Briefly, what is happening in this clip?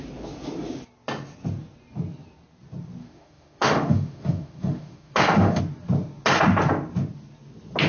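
Pool balls knocking against each other, the cushions and the pockets on a pool table: a long run of sharp clacks and knocks in clusters, with short quiet gaps.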